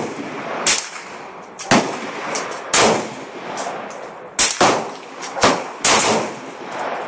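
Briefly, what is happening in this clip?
Gunfire on an outdoor shooting range, including a handgun firing close by.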